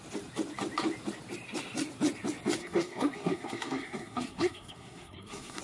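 Metal spoon scraping scales off a crappie, faint short strokes at about three a second that stop about four and a half seconds in.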